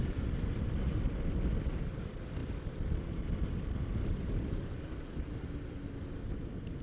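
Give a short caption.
Wind rushing over the microphone of a Honda ADV150 scooter at speed, with its engine running underneath.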